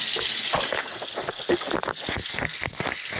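Water splashing and gurgling in a kitchen sink, in quick irregular spurts and pops.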